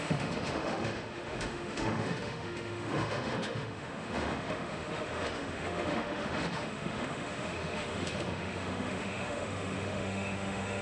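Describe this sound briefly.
Liebherr R976 hydraulic crawler excavator working: its diesel engine runs under load with a thin steady whine over it.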